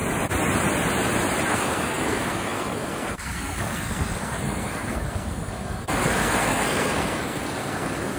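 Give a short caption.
Ocean surf rushing and breaking in the shallows, a steady wash of foaming water that swells louder several times.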